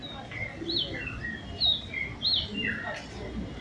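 A bird chirping: three short, high notes, each rising and then falling, about a second in, near the middle and just after, with fainter sweeping calls between them.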